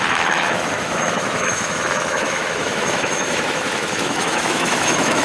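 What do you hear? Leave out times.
Military helicopters' rotors and turbine engines running, with a steady high turbine whine over the rotor noise.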